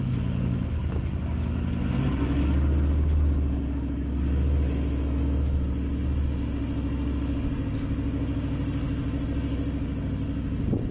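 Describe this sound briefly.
A four-wheel drive's engine running with a deep hum that rises and falls in pitch a few times as the throttle changes.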